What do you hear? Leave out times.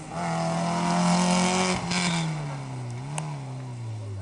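Rally car engine revving hard as it passes.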